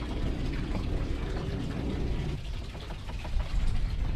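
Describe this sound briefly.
Water sloshing and lapping against the boat, a steady wash of noise.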